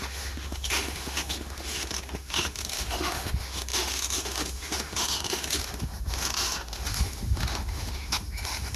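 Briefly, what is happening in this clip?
A bull pulling a loaded wooden bullock cart along a dirt track.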